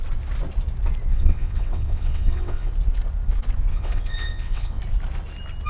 whines of platforms of a floating pier, gulls and lots of wind